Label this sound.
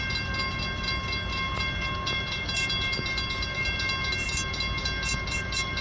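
train horn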